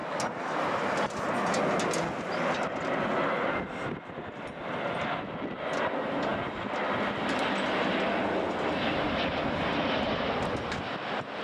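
Jet airliner's engines running as it passes low on approach to land, a loud, fairly steady rushing noise.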